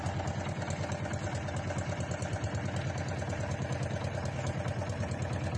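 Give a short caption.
Engine of a small motorized outrigger boat (bangka) running steadily under way, with a fast, even beat.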